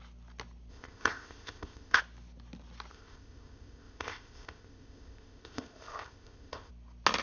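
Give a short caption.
Plastic DVD cases being handled: cases opening and snapping shut, and being picked up and set down on a wooden surface, giving irregular sharp clicks and knocks with a few short rustles. A steady low hum runs underneath.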